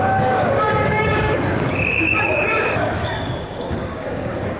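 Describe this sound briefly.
Basketball bouncing on a hardwood gym floor amid overlapping shouts and chatter from players and spectators in a large gym. A short steady whistle.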